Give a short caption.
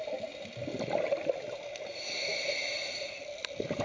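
Scuba diver breathing through a regulator underwater.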